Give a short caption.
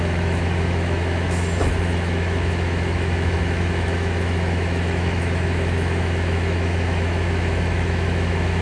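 Semi truck's diesel engine idling with a steady low drone.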